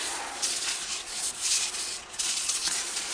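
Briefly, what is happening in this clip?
Trading cards sliding and rubbing against one another as a stack is flipped through by hand: a soft, uneven rustle with a few light flicks.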